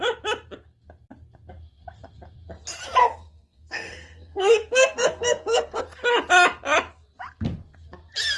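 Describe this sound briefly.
Laughter in several bursts of quick, evenly pulsed 'ha-ha-ha' sounds.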